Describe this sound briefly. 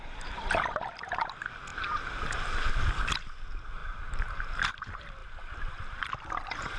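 Rushing, splashing water in the channel of a wild-river water ride, heard from a camera carried along in the current, with scattered sharp splashes.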